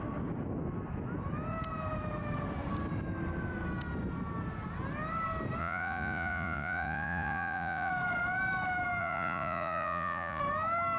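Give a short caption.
Fire engine responding with its siren wailing, each sweep rising quickly and falling slowly, over the truck's engine rumble.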